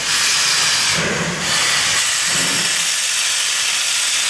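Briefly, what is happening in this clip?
Puffing Billy narrow-gauge steam locomotive hissing steadily as steam blows out low beside its cylinders.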